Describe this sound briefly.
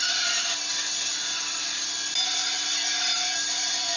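Bandsaw running, its blade cutting through a wooden board with a steady hiss over the motor's hum.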